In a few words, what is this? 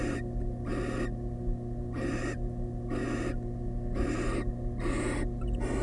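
barn owl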